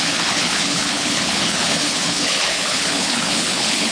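Steady rush of falling and spraying water from the Mirage volcano's fountain jets and cascades.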